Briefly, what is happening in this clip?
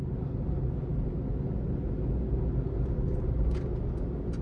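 Steady low rumble of engine and road noise inside the cabin of a 2022 Suzuki Alto VXL AGS on the move, its 660 cc three-cylinder engine running.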